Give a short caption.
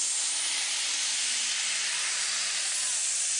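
Super stock diesel pulling tractor running flat out under load, a loud hissing roar with a high whistle over a low engine note.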